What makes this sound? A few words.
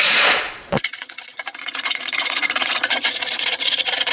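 hand saw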